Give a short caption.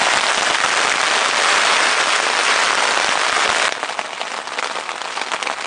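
Heavy rain drumming on a nylon tent fly, heard from inside the tent as a loud, dense crackling patter.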